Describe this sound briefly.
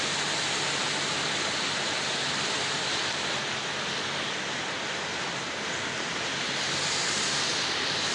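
Floodwater rushing steadily across and over the edge of a paved road, a continuous, even rush of water.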